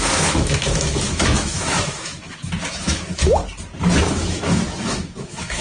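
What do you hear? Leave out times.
Rustling and scraping of a National Tree Company Carolina Pine artificial Christmas tree's plastic branch sections being handled and lifted out of a cardboard box. The needles brush against each other and against the cardboard in long bouts, with a few sharp knocks, and there are short silent breaks between the bouts.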